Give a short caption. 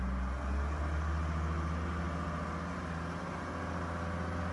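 1995 Case 621B wheel loader's 5.9-litre Cummins diesel running as the machine drives.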